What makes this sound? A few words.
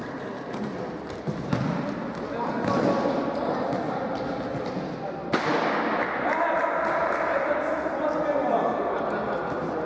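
futsal game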